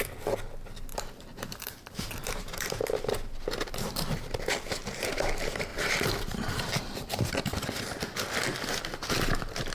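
Paper and cardboard being torn and handled: a cardboard mailer torn open and a package wrapped in crumpled brown kraft paper pulled out, with tearing, crinkling and rustling broken by small taps. A longer, louder rustle of the paper comes near the end.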